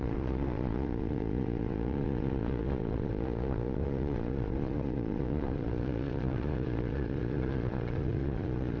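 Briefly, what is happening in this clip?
Single-cylinder engine of a 2006 Arctic Cat 500 ATV running under way at a steady pace, its pitch holding nearly constant.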